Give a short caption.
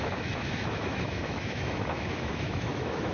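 Freight train of covered hopper wagons rolling out of a station: a steady rumble of steel wheels on rail, with occasional faint clicks over the rail joints.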